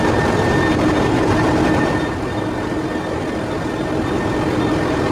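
Machine tool running in a machine shop, a steady mechanical din with a constant hum, easing down in level about two seconds in.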